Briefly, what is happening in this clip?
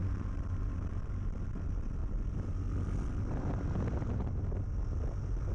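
Wind buffeting the microphone of a camera on a moving motorcycle, a loud steady rumble, with the motorcycle's engine running underneath. A few brief louder surges come through along the way.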